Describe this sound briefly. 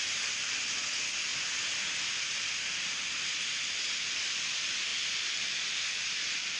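A steady, loud hiss, mostly high-pitched, of wind and wet snowfall on the phone's microphone outdoors.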